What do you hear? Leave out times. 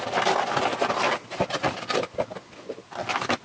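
Funko Pop cardboard box and its plastic insert being handled and opened.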